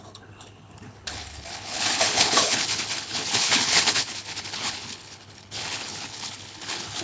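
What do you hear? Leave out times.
Black plastic bag rustling and crinkling as a catch of small, freshly caught fish is shaken out of it into a steel bowl.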